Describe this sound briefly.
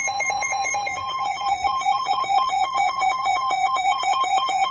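Weather alert radios sounding their warning alarm for a severe thunderstorm warning: loud, rapid beeping alternating between two pitches.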